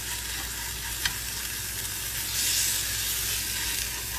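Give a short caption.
Marinated chicken breast sizzling as it fries in a nonstick pan.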